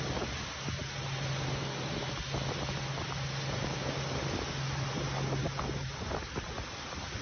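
Twin Mercury outboard motors running at speed on a speedboat, a steady low hum under the rush of the churning wake and wind buffeting the microphone.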